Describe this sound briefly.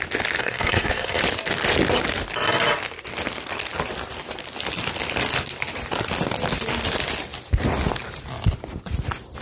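Packing tape being pulled off and clear plastic wrapping crinkling, in irregular rustling and tearing bursts.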